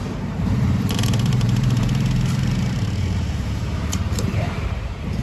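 A motor vehicle's engine running nearby, swelling about half a second in and then slowly fading; it is the loudest sound. About three and a half seconds in come two sharp clicks a fraction of a second apart, from a Leeb hardness tester's D-type impact probe being cocked and fired against a steel calibration block.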